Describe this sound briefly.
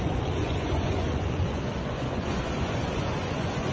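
Floodwater rushing down a street, a steady, unbroken rush of water.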